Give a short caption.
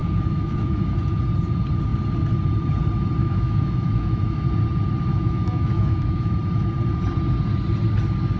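Cabin noise inside a Boeing 777-300 with Rolls-Royce Trent 892 engines on its approach to land: a loud, steady low rumble of engines and airflow, with a thin steady whine above it.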